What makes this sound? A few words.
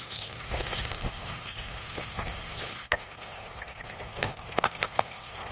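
insects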